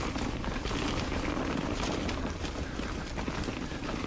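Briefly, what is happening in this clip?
Mountain bike riding a dirt trail: a steady rumble of tyres and wind buffeting the camera microphone, with many scattered clicks and rattles from the bike over rough ground.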